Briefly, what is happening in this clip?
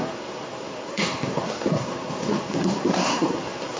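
Wire balloon whisk mixing thick cornmeal batter in a glass bowl: irregular sharp clinks of the metal wires against the glass, a few louder than the rest, over the softer noise of the stirring.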